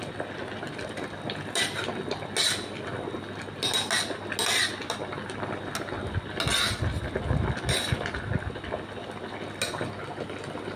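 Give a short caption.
A metal mesh skimmer clinking and scraping against a stainless steel saucepan as spaghetti is stirred in boiling water: about a dozen irregular clinks over a steady hiss of the boiling water.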